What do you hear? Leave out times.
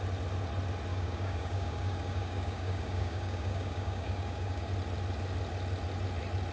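Engine idling steadily, a constant low hum that holds unchanged throughout.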